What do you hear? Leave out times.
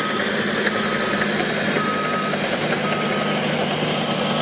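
Diesel engines of heavy earthmoving machines running steadily.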